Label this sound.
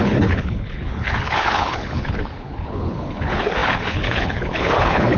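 skis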